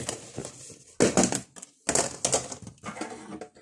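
A plastic butter tub being handled and its lid pried off: several bursts of crinkling, crackling plastic with small snaps, the loudest about a second in.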